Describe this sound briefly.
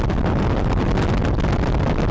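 Wind blasting over a helmet-mounted microphone on a motorcycle riding at road speed, mixed with the bike's running and road noise: a loud, steady roar.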